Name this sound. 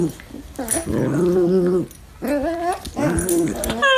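dog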